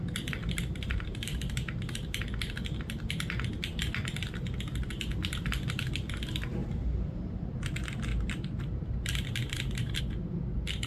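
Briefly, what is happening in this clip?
Steady fast typing on a Neo65 mechanical keyboard with a carbon-fibre plate, no foam, Cherry Hyperglide Black linear switches and PBT keycaps: a dense stream of key clacks.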